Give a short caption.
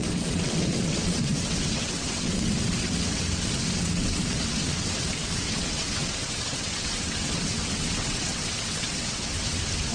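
Thunderstorm: heavy rain falling steadily.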